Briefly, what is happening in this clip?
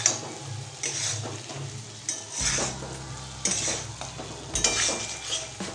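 Metal spatula scraping and stirring potatoes and spice paste around a metal wok, with repeated irregular scrapes over a steady sizzle of the masala frying in oil. This is the kosha stage, the spices being fried down with a little water.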